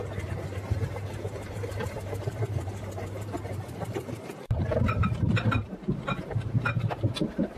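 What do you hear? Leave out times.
Batter being made in a glass bowl over a low steady hum.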